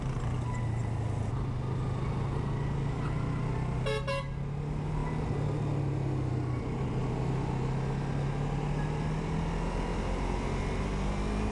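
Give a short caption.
Yamaha MT-03's parallel-twin engine running steadily under a rush of riding wind, its pitch shifting slightly with speed.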